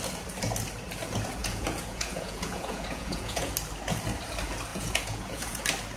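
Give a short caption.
Thick milk sauce simmering softly in a pan on low heat, with a low, even bubbling and a few faint ticks and taps.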